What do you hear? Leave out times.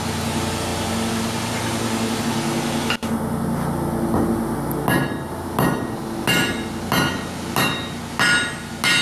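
Hand hammer striking a red-hot 1018 steel rivet blank set in a bolster block on an anvil, spreading its head.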